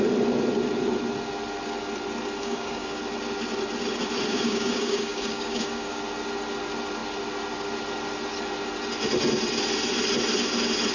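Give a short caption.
Small metal lathe running steadily, its tool taking light facing cuts of about 5 thou across a small cylinder end cap.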